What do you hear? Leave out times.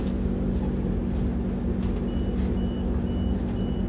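Steady hum and rumble inside a moving electric passenger train.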